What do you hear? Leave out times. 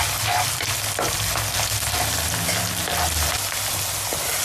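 Chopped onions, green chillies and ginger-garlic paste sizzling in hot oil in a nonstick karahi, stirred with a wooden spoon that scrapes and knocks against the pan in frequent short clicks.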